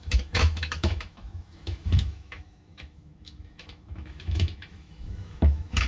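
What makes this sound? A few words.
cupboard door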